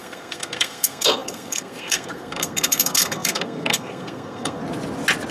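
Irregular metallic clicks and clinks of a socket wrench and extension being fitted and worked on a bolt of a Ford F-150's starter motor, clustered between about a half and three and a half seconds in, with one more click near the end.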